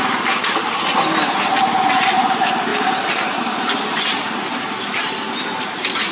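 Outdoor ambience with a bird singing a quick series of short falling high notes, about three a second, through the second half. Scattered small clicks sound throughout, and a faint steady tone runs through the first half.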